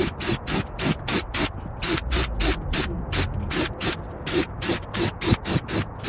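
Cordless nail gun firing into MDF in quick succession, a sharp clack about four times a second.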